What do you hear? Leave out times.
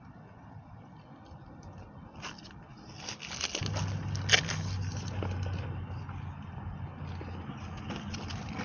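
An RC rock crawler's electric motor and geared drivetrain humming at low pitch as it creeps over rock. Its tyres and chassis scrape and click against the stone.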